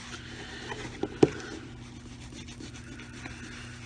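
Microfiber cloth rubbing shoe cream into a leather shoe upper: a faint, soft scratching. Two short knocks about one and a half seconds in, over a faint steady hum.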